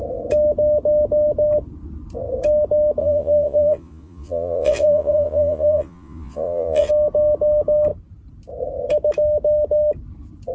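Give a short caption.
Morse code sidetone from an Icom IC-705 transceiver: a steady tone of about 600 Hz keyed in dots and dashes at about 18 words per minute, with the key clicking at each stroke. It is the operator's own CW transmission in a contact, sending his location code and name, including a keying slip.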